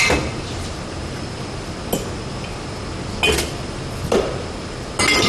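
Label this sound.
glass bottles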